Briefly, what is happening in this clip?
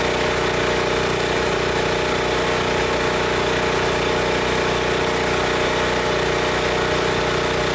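Pressure washer's gas engine running steadily, driving the pump while the wand is spraying.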